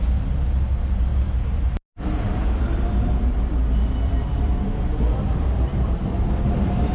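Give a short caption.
Chennai MRTS electric suburban train running with a steady rumble.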